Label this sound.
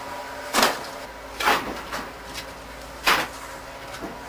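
bricks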